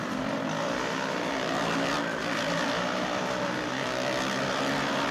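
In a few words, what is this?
motorcycle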